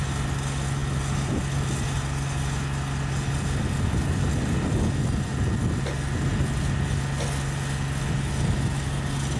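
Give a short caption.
Haulotte H21TX boom lift's diesel engine running at a steady speed while the boom is lowered.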